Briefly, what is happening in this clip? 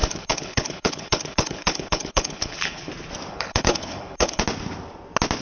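Small-arms gunfire.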